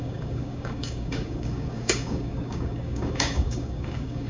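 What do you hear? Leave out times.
Cooked snow crab leg shells cracking and snapping as they are broken apart by hand: a scattering of short, sharp cracks.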